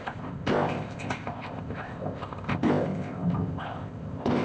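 Eating sounds: spicy jjamppong broth slurped from a spoon, with three louder noisy slurps or breaths, about a second in, near three seconds and near the end.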